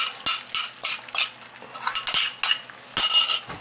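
A metal utensil clinking against a bowl in a run of quick, ringing strikes, about four a second at first. After a short pause come a few more, with the loudest and longest ring near the end.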